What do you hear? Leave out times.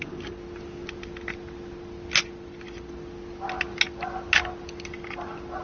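Sharp clicks of tweezers slipping and snapping against the plastic retaining tabs of a Volkswagen clock spring housing as it is pried apart.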